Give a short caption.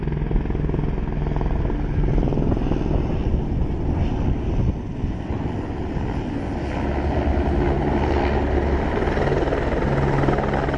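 Light helicopter approaching and landing.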